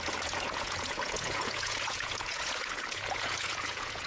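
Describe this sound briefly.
Shallow stream water trickling steadily over gravel.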